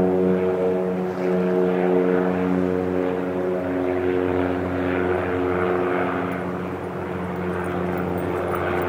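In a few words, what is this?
seaplane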